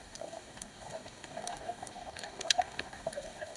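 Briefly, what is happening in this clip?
Underwater reef ambience: scattered, irregular sharp clicks and crackles, typical of snapping shrimp, over a faint steady wash of water.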